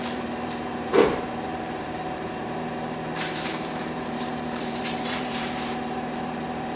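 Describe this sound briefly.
Dry, papery yellow-onion skin crackling as it is peeled off by hand.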